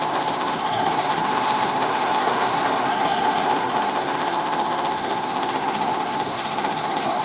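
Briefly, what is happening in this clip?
Home-movie film projector running: a steady, rapid mechanical clatter from the film-advance mechanism with a steady whine over it, unchanging apart from slow swells in loudness.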